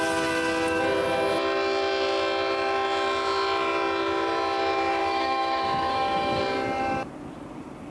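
Diesel locomotive air horn blowing a long chord of several steady notes, its notes shifting slightly about a second in, then cutting off sharply about seven seconds in, leaving a lower rumble.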